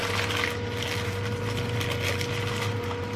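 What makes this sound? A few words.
paper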